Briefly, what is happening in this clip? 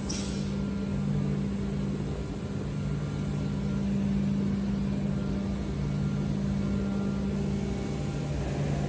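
Uniteam/Biesse Extra BM3 5-axis CNC panel machining centre running.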